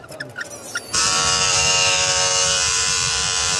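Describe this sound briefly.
A few faint clicks.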